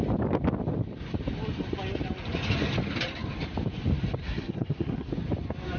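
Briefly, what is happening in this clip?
Road and engine noise heard inside a moving car's cabin, a steady low rumble with wind buffeting the microphone, under indistinct voices.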